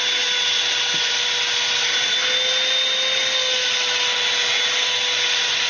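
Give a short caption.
Vacuum cleaner running steadily, a motor whine over rushing air, its pitch wavering slightly as the hose's brush nozzle is drawn over a cat's fur.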